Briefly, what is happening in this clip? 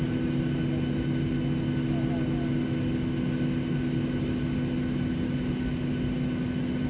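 Cabin noise inside a taxiing Boeing 737-600: its CFM56-7B engines at taxi idle, a steady hum with several steady tones.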